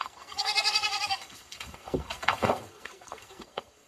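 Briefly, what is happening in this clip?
An animal calling.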